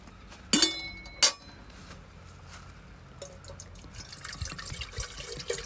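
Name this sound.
water pouring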